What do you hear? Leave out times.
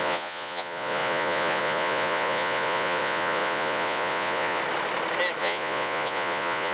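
Brandt road-rail truck's engine running steadily as it moves a cut of gondola cars, with three loud hisses of air brakes venting and brief high-pitched squeals from the moving cars.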